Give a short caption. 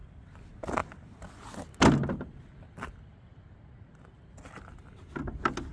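A few sharp knocks and clunks.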